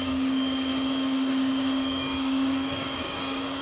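Electric mixer running steadily at one speed, its beaters whisking waffle batter in a stainless steel bowl: an even motor hum with a high whine above it.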